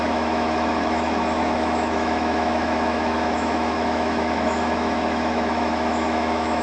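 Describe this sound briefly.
A steady electrical hum made of several fixed tones that does not change.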